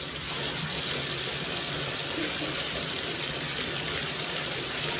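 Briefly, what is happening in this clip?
Bathtub tap running, a steady stream of water pouring over a puppy standing under it and into the tub.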